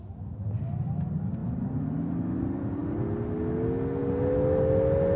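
Nissan Ariya e-4ORCE's dual electric motors whining under full-throttle acceleration from a standstill, several tones rising steadily in pitch together. Beneath them, tyre and road rumble grows louder as the car gathers speed.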